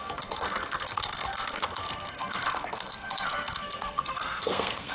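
Typing on a MacBook laptop keyboard: quick, irregular key clicks.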